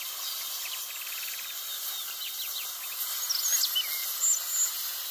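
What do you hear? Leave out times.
Fish pieces sizzling in oil in a shallow iron pan over a wood fire, a steady hiss.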